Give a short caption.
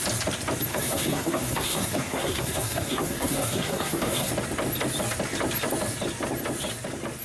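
The twin-cylinder, single-expansion steam engine of a 1912 Waterous 12-ton road roller running steadily, with a constant steam hiss and the regular beat of the crankshaft, crossheads and valve gear.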